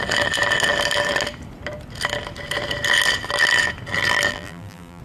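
Cat eating wet food from a plastic dish: two spells of wet, clicking chewing and lip-smacking, the first about a second and a half long, the second about two and a half seconds, with a faint steady tone running through them.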